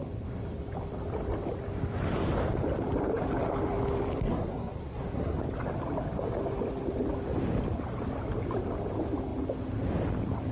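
A canoe paddle working the water beside a canoe hull: soft swishes and splashes over a steady hiss, with one sharp knock about four and a half seconds in.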